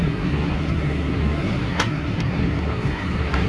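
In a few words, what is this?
traffic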